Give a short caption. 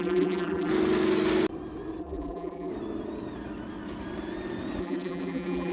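Tamiya 1/16 Leopard 2A6 RC tank running, its onboard sound unit playing a simulated tank engine note that steps up and down in pitch.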